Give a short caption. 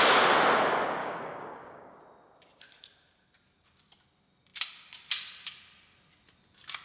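Glock 17 9 mm pistol firing CZ Limit-Z 140-grain full-metal-jacket rounds.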